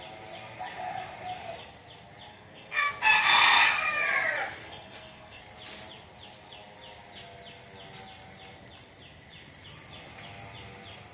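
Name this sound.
rooster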